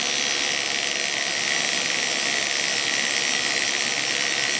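Electric rotary tool spinning a flapper-peening flap in free air at around 4200 RPM, a steady high whirring hiss, as the motor speed is dialed down to match a stroboscope's flash rate.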